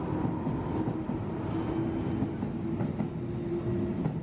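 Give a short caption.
JR Kyushu 415-1500 series electric train, two coupled sets, pulling away and accelerating: the traction motors hum, rising in pitch as it gathers speed, over a steady rumble, with wheels clacking over the rail joints.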